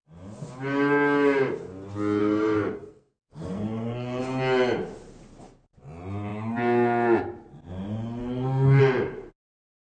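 Cattle mooing: a string of drawn-out moos, each one to two seconds long, with short breaks between them.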